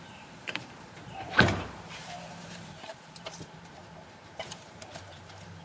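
Handling noise as a rubber window gasket is worked onto the edge of a glass pane on a steel workbench: scattered light clicks and taps, with one louder knock about one and a half seconds in. A faint steady low hum runs underneath.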